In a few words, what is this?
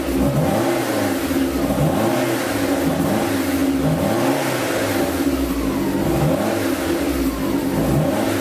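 car exhaust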